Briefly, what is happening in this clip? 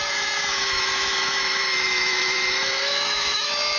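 Hand-held plastic extrusion welder running steadily: a loud motor whine with several tones whose pitch drifts slightly as it lays a plastic weld bead along a geomembrane seam.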